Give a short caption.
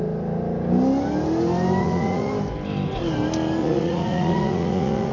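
Car engine heard from inside the cabin under acceleration.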